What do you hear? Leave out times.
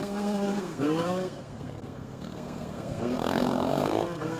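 125cc dirt bike engine revving hard and shifting up through the gears, its pitch rising and dropping back again and again, with wind rushing over the microphone.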